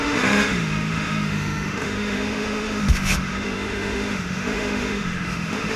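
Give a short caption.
Honda CRF250R four-stroke single-cylinder dirt bike engine heard from the bike itself, revving up and down over and over as the throttle is worked along a rough trail.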